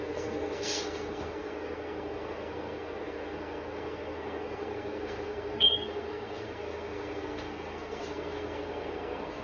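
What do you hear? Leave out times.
Steady mechanical hum with a few held tones.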